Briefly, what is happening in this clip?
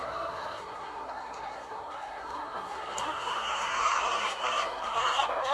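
A crowded flock of white laying hens clucking and calling without a break, many voices overlapping.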